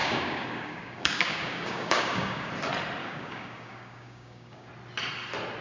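Hockey pucks and sticks cracking in a goalie warm-up, four sharp hits each trailing off in a long rink echo, over a steady low hum.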